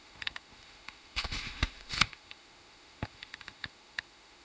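Dry fallen leaves and twigs crunching and snapping as something moves through the leaf litter: a dense burst of crackling about one and a half seconds in, then a few scattered sharp snaps.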